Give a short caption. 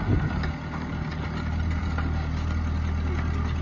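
New Holland EC35 mini excavator's diesel engine running steadily.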